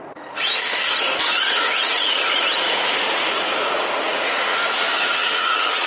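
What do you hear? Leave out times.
HPI E10 radio-controlled drift car's 19-turn electric motor whining, rising and falling in pitch with the throttle, while its tyres squeal and scrub on the pavement as it slides.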